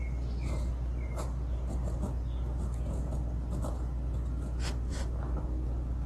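Fine-tip pen scratching in short strokes on a wooden lure body as a name is written, over a steady low hum. A few brief high squeaks in the first second or so.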